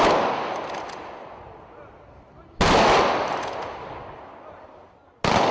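A squad of soldiers firing a rifle salute into the air: three sharp volleys, about three seconds apart, the last coming a little sooner, each ringing out with a long echo that fades away.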